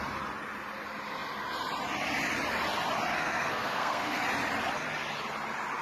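Highway traffic noise: cars passing at speed, a steady rush of tyres and engines that swells about one and a half seconds in and holds.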